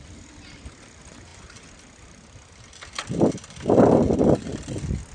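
Wind and handling noise on the microphone of a phone carried on a moving bicycle: a low rumble, then loud rushing gusts from about three seconds in.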